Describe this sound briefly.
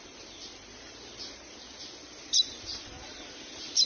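Myna nestlings begging in the nest: three short, high chirps.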